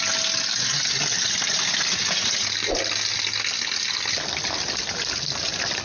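Water falling from a rock overhang and splashing steadily, getting a little quieter in the second half.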